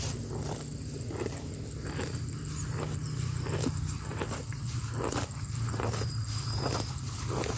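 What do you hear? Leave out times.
Cow grazing up close.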